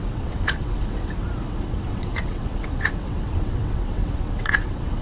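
Light clicks of the metal bearing pieces from a hot tapping machine's boring bar as they are handled and turned in the fingers, checked to see that the balls still move. About five sharp clicks come at uneven intervals, the loudest about four and a half seconds in, over a low steady hum.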